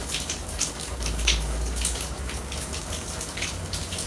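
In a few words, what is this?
elk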